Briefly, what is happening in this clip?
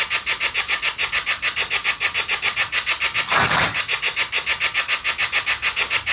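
Spirit box radio scanner sweeping through stations.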